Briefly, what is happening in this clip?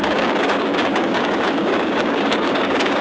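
Cruiser motorcycle riding steadily at road speed: loud wind rushing over the handlebar-mounted microphone, with the engine running steadily underneath.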